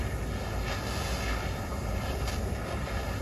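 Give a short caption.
Bernzomatic MAP-gas pencil torch burning with a steady hiss, its flame played over fiberglass exhaust wrap to burn off the loose fibers.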